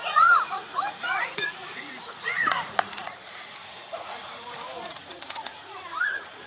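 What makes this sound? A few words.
children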